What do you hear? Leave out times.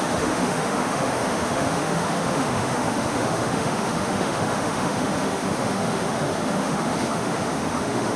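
Small mountain creek running over mossy rocks and stones.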